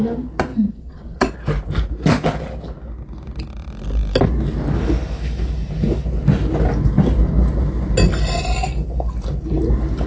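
Metal spoons clinking and scraping against stainless steel bowls of soup. The clinks are scattered, with the loudest one about four seconds in.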